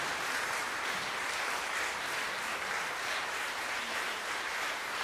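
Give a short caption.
Audience applauding.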